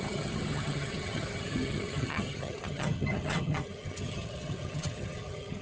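Fishing reel being cranked as a hooked blue catfish is brought to the side of a boat, over a steady hum, with a few sharp knocks about three seconds in.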